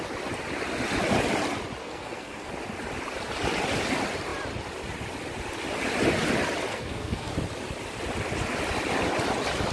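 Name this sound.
ocean waves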